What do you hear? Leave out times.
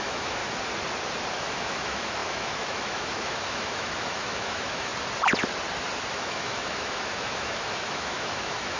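Steady hiss of food sizzling on a charcoal grill.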